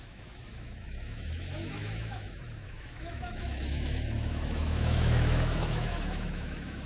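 A motor vehicle going by, its engine and road noise growing louder to a peak about five and a half seconds in, then easing off.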